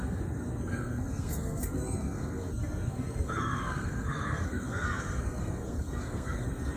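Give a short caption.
Steady low rumbling outdoor background noise.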